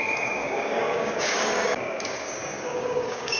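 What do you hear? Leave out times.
Live ball hockey play in a large indoor arena: repeated sharp clacks of sticks, ball, floor and boards, mixed with players' indistinct shouts, all echoing in the hall.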